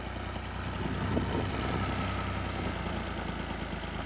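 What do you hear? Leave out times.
Farm tractor's diesel engine running under load as the tractor works its way through soft sand.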